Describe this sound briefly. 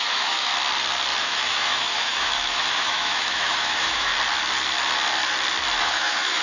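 Cordless impact drivers, a Flex FX1371 and a DeWalt DCF887, hammering steadily and without a break as they drive 10-inch by 1/2-inch lag screws into stacked OSB subfloor under heavy load.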